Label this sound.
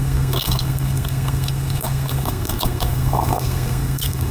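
packaging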